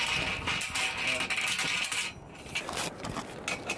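A steady hissing rattle for about two seconds, then a run of sharp metallic clinks and taps as solar mounting-rail hardware is handled and fastened on the roof.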